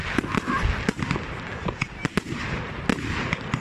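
Fireworks display: aerial shells bursting in a rapid, irregular run of bangs and crackles over a continuous hiss.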